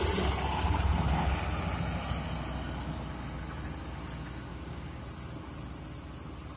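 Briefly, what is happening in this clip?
Bus diesel engines.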